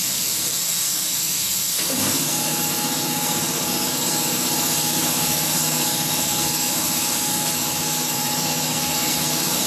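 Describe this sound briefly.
HVLP spray gun hissing steadily as it sprays acrylic primer.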